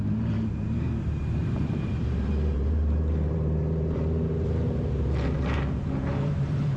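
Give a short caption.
Car engines running as a line of cars rolls slowly past one after another, with a few short revs that rise and fall.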